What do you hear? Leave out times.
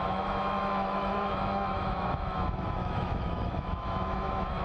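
DJI Phantom quadcopter's four propellers and electric motors buzzing steadily in flight, recorded from the drone's own onboard camera, with the pitch wavering slightly as the motors adjust. A low rumble runs underneath.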